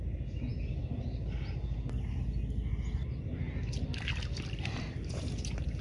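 Hands splashing and stirring shallow muddy water, with sharper, more frequent splashes from about three and a half seconds in.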